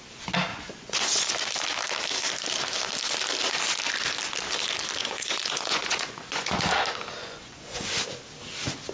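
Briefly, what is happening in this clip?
A packaging bag crinkling as it is handled and worked open.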